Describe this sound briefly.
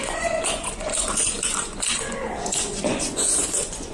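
Close-miked eating of noodles and macaroni: a metal fork clicking and scraping on a plate, with chewing between bites.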